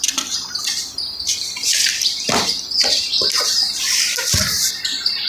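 Small birds chirping repeatedly in the background, a run of short high chirps, with a couple of soft taps about two and four seconds in.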